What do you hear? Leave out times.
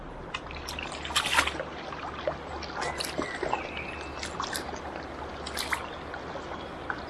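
River water flowing.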